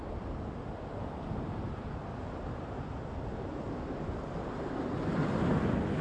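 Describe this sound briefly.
Rough sea surf breaking and washing over rocks, with wind buffeting the microphone.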